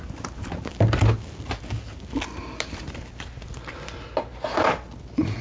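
Sleeved trading cards in rigid plastic toploaders being handled and sorted: a few scattered rustles and short clicks, with a sharp click about halfway through.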